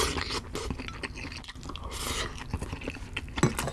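Close-miked eating sounds of a mouthful of rice: wet chewing and smacking made up of many short clicks, with two brief hissing sucks. A sharper click comes near the end.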